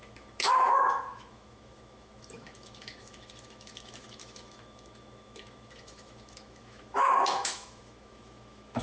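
A dog barking twice, about a second in and again near seven seconds in, the second a quick double bark, followed by two light knocks.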